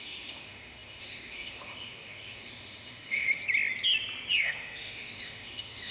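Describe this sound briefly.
Birds chirping and twittering in repeated bursts of quick, high calls over a faint steady hum.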